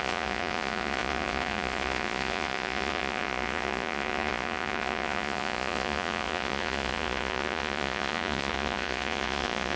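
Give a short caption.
Excavator's engine and hydraulics running steadily with a constant hum while its demolition crusher jaws bite into a concrete lintel.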